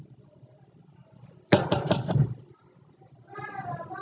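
A sudden clattering knock with a few sharp clicks about two seconds in, then a short high-pitched wavering call near the end.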